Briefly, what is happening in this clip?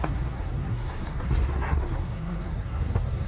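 Newborn kittens crawling on a fabric blanket: a few soft ticks and rustles spread over a steady low rumble and a steady high hiss.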